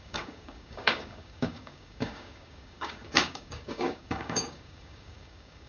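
Small hard makeup items such as a lash case being handled: a run of about a dozen light clicks and knocks over about four seconds, the last with a brief high ring.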